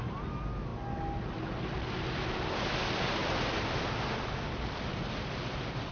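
Steady rushing outdoor ambience that swells about two and a half seconds in and then eases.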